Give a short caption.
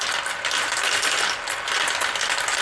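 Glass marbles clicking and rattling through a plastic marble run. A few scattered clicks come first.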